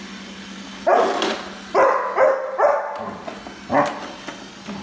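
German Shepherd puppy barking at a robot vacuum: a quick run of about five sharp barks starting about a second in, the last a little apart from the rest.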